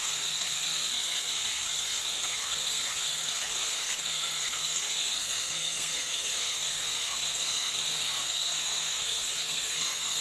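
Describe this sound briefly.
Handheld angle grinder with an abrasive disc grinding the steel blade of a meat cleaver, a steady, unbroken grind.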